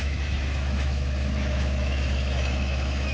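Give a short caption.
Kubota L5018 tractor's four-cylinder diesel engine running at a steady speed.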